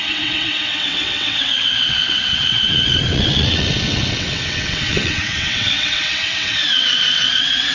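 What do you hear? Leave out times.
Electric fishing reel's motor whining as it winds in line.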